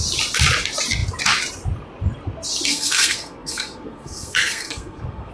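A series of short hissing swishes, about half a dozen, irregularly spaced, with no speech.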